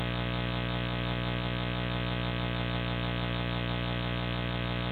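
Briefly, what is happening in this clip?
Steady electrical hum: a low buzz with a long row of overtones, unchanging throughout.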